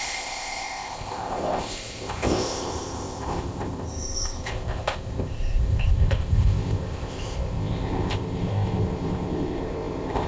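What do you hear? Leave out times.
Toyohashi Railway 3200-series tram.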